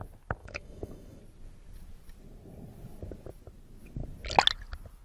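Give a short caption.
Muffled underwater knocks and clicks from the diver's gear and camera housing over a low rumble.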